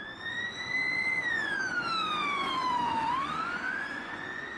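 Police car siren sounding a slow wail: it rises, falls and rises again, each sweep about two seconds long, over faint road traffic noise.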